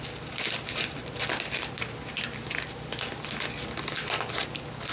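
Thin plastic packaging bags crinkling as they are handled, a run of irregular sharp crackles.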